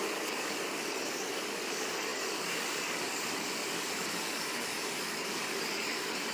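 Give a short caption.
ÖBB Class 1042 electric locomotive passing close with a steady high whine. After a cut, a train of passenger coaches rolls past on the rails.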